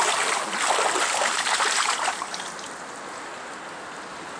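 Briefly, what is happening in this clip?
A mixed-breed dog wading and splashing through a shallow stream: quick, irregular splashing and sloshing in two spells.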